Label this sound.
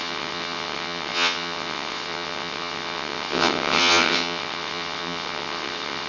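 industrial machinery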